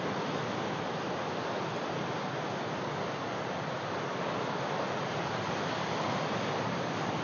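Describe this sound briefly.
Ocean waves breaking on the shore with a very strong breeze blowing in off the sea: a continuous rush of surf that swells and eases only slightly.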